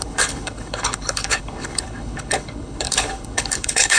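Small sharp metal clicks and ticks from pliers working at a spring inside a metal instrument housing, scattered at first and coming closer together near the end.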